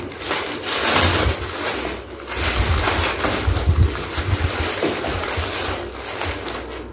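Plastic courier bag rustling and crinkling as it is torn open and a cardboard box is pulled out of it, over a low rumble. The rustling stops about seven seconds in.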